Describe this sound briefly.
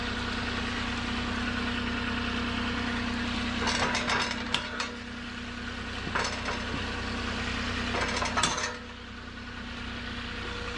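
Moffett M8 NX truck-mounted forklift's diesel engine idling steadily.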